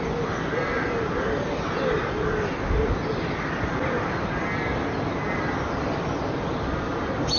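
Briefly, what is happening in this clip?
Birds calling in open farmland: a low cooing call repeated in short phrases, with fainter harsh, cawing calls between.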